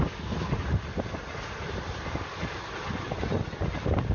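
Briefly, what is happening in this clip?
Comeng electric suburban train passing at speed: a steady rush of wheels on rail.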